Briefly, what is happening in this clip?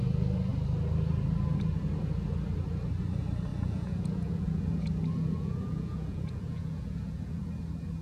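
Steady low rumble of a motor running close by.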